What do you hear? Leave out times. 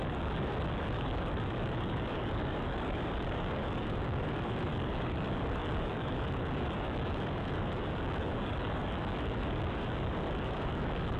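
Loud, steady rush of airflow on the microphone of a Let L-33 Solo glider being towed aloft, an even wind noise with no rise or fall.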